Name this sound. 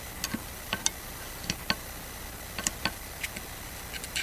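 tool tapping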